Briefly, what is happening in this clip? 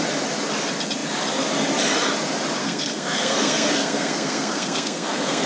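Concept2 indoor rowing machine's air-braked flywheel whooshing as it is driven at hard race pace.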